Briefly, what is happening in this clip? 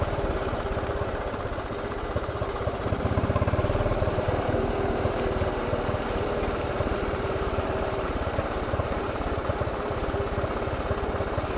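BMW R27 single-cylinder four-stroke engine running at low, steady revs while the motorcycle is ridden.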